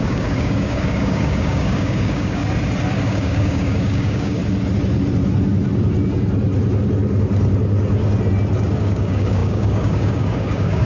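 Classic Chevrolet engines idling as the cars roll slowly past at walking pace. A steady low exhaust note gets stronger in the second half as the orange Chevy II Nova approaches, over crowd chatter.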